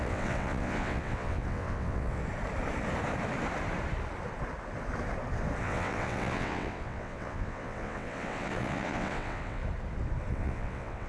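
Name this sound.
waves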